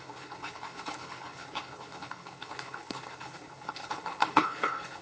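Shaving brush whipping lather in a small metal bowl: faint soft scratching with scattered light clicks, a few slightly louder near the end.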